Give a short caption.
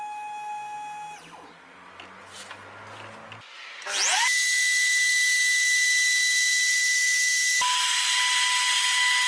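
Homemade plywood CNC router: the stepper motors whine as the axes move.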